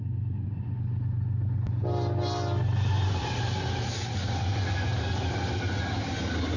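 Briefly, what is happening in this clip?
Double-stack container train behind GE ES44C4 diesel locomotives: a steady diesel engine rumble with two short locomotive horn blasts.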